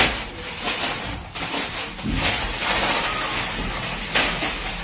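Clear plastic polybag around a packed T-shirt crinkling and rustling as it is handled, with a few short sharp crackles.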